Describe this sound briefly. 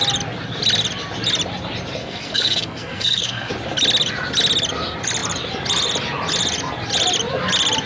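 Begging calls of a 13-day-old budgie chick being hand-fed from a cup.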